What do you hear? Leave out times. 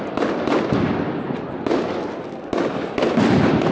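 Consumer fireworks and firecrackers going off all around, a dense run of irregular bangs and crackles one after another, each trailing off briefly in echo.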